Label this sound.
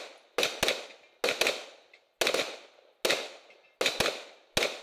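handgun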